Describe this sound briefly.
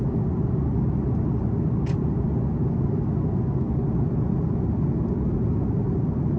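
Steady cabin noise inside an Airbus A330 airliner: a constant low rumble of engines and airflow, with a few faint clicks.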